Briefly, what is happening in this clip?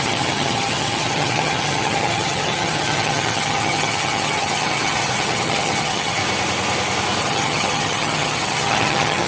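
Sawmill saw and its drive engine running steadily, the blade cutting through timber.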